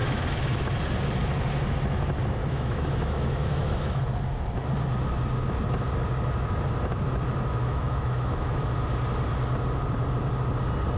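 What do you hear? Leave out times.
Motorcycle engine running steadily while riding in town traffic, a constant low rumble.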